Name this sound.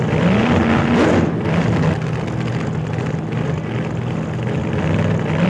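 engine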